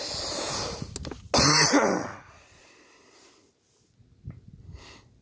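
A man's exasperated long breathy exhale, then a short rough throat-clearing about one and a half seconds in, followed by quiet with a couple of faint taps.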